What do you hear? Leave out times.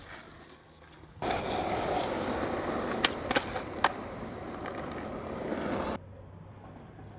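Skateboards rolling over concrete and asphalt, with many sharp clacks of the board popping, hitting and landing.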